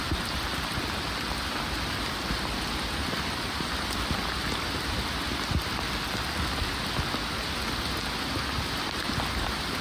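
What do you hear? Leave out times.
Steady rain falling.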